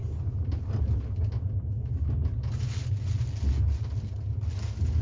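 Steady deep rumble of a moving vehicle heard from inside, with no speech over it.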